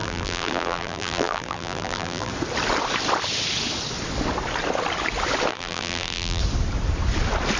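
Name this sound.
ocean waves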